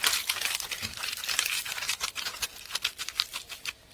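Thin kitchen aluminium foil being scrunched and squeezed by hand into a lump: a dense run of crinkling crackles that thin out and grow quieter toward the end.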